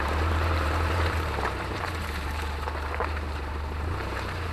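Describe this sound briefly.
Mitsubishi Pajero's 3.2 DI-D four-cylinder turbodiesel running as the vehicle crawls off-road, its low drone shifting with the throttle. Tyres crunch over gravel and brush through grass.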